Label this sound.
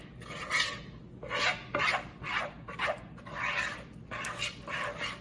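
spoon stirring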